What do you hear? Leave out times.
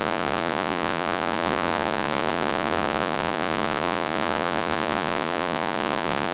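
Steady loud rushing noise on a ship's open deck.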